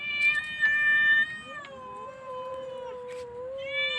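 A cornered kitten yowling defensively in long, drawn-out, wavering cries, loudest in the first second and a half, with a second, lower wavering cry overlapping it.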